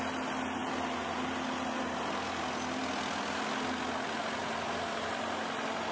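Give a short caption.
Hydraulic excavator's diesel engine running steadily, with a few sharp knocks from time to time.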